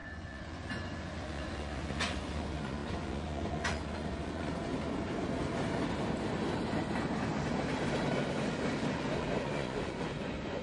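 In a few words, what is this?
freight train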